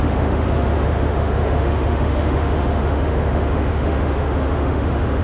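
Steady low engine rumble from a harbour tug and a large container ship, even in level, with a faint hiss above it.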